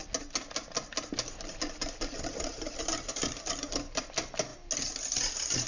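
Wire whisk beating chocolate cake batter in a stainless steel bowl: rapid, irregular clicking and scraping of the wires against the metal.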